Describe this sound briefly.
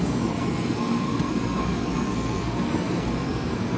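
Train running.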